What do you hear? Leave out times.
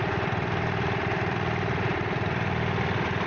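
Sears Suburban Super Tandem garden tractor's engine running steadily while it pulls a plow.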